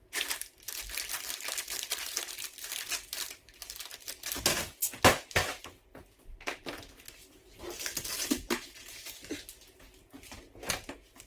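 Plastic snack bags of chips and popcorn crinkling as they are handled and set into place, with scattered clicks and a sharp knock about five seconds in.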